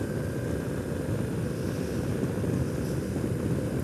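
2008 BMW R1200R boxer-twin engine running steadily at cruising speed, mixed with tyre and wind noise from riding on hard-packed gravel; the sound stays even with no changes in speed.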